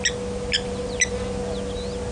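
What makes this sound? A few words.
ambience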